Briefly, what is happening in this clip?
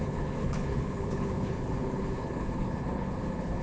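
Inside a BKM 321 trolleybus on the move: a steady rumble of the running gear and road, with humming tones from the electric drive.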